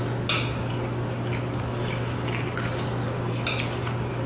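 A few sharp clicks of a fork against the dishes, the loudest about half a second in, over a steady low hum.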